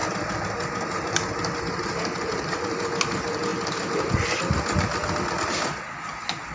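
Juki Liza 20Z computerised sewing machine running steadily, stitching a wide zigzag through fabric, with a few light clicks; it stops about five and a half seconds in.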